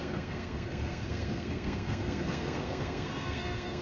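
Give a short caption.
Double-stack intermodal freight cars rolling steadily past close by: a continuous rumble and clatter of steel wheels on rail. High steady tones come and go over it.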